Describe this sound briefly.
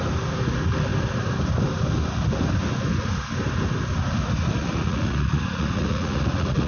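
Wind rushing over the microphone mixed with the steady engine and road noise of a motorbike being ridden, heard from the rider's seat.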